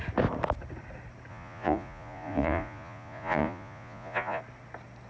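Wooden knocks and clunks as the plywood lid of a wooden Japanese-style toolbox is set in place and closed over the chisel tray: five sharp knocks over the first four seconds, then a few lighter taps.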